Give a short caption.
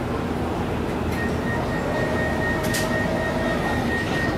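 Sliding doors of a Siemens electric multiple-unit train closing.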